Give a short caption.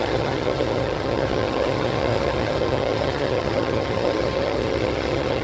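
Boeing 787-9 jet engines, Rolls-Royce Trent 1000 turbofans, running steadily with a held tone while the airliner sits on the runway.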